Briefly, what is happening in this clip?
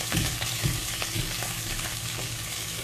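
A steak searing in butter and pan juices in a cast-iron skillet, sizzling steadily with small crackling pops.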